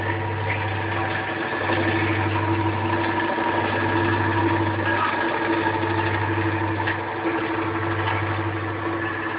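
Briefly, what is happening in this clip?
Old Marelli three-phase induction motor (0.45 kW, six-pole) running on single-phase 220 V mains through a capacitor: a steady low hum with a higher whine.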